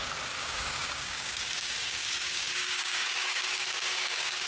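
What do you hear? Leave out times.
KATO E235 series 1000 N-gauge model train running along the track: a steady rolling hiss of small metal wheels on rail under a constant motor hum, with fast clicking.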